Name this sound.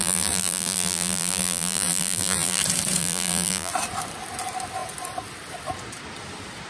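frying pan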